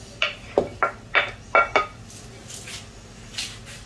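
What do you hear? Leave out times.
A spoon clinking against cookware in a string of short, sharp taps.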